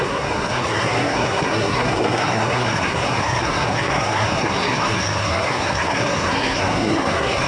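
Steady, even rushing hiss of background noise with no distinct event in it.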